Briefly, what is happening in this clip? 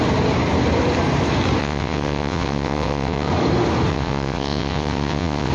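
Scania K440IB double-decker coach's diesel engine running as the bus creeps forward at low speed, a steady even noise with no changes.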